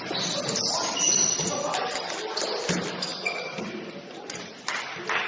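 Basketball game in play: sneakers squeaking on the court in short high chirps, a few sharp thuds, and voices in the background.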